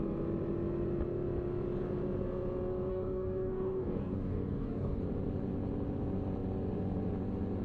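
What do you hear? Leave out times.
Sportbike engine heard from onboard, pulling steadily with its pitch slowly rising.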